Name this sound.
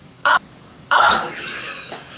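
laughter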